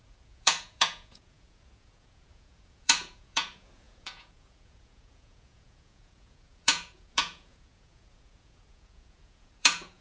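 Click-type torque wrench clicking as it reaches its set torque of 100 foot-pounds on the main bearing cap bolts: four sharp double clicks a few seconds apart.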